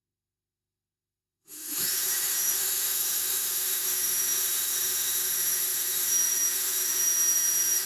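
Milwaukee cordless drill/driver driving a cabinet screw through the cabinet's back panel into a wall stud. The motor runs at a steady, constant-pitch whine for about six seconds, breaks off briefly, then gives a short final burst.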